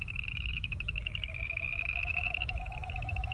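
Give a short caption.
Chorus of boreal chorus frogs.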